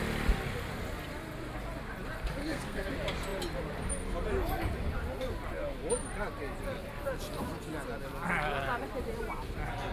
Zhaozhou Road, Shanghai - Walking on the street
Walking through the old neighborhoods, Walking on the street, About to be completely demolished the old community, Binaural recordings, Zoom H6+ Soundman OKM II